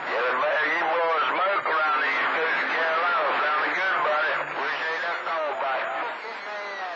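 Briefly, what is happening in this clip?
CB radio receiving distant skip on channel 28.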